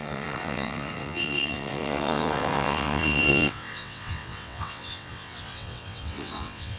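Outdoor rural sound: a broad rush of noise grows louder and cuts off abruptly about three and a half seconds in. After that, small birds chirp faintly, with a few soft thumps.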